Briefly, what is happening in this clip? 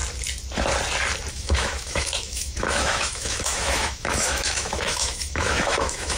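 Hands mixing and kneading a soft, wet yeast dough for pide in a plastic bowl: a faint, irregular run of short handling sounds as the dough is pressed and turned.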